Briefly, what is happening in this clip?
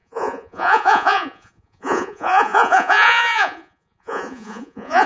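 Hearty human laughter in about six bursts, broken by short pauses.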